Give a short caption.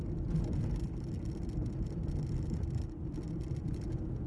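A car driving at moderate speed, heard from inside the cabin: a steady low rumble of engine and tyres on the road, with tyre and wind noise swelling and fading.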